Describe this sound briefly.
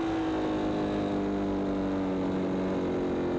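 Sport motorcycle engine at high revs on a race track.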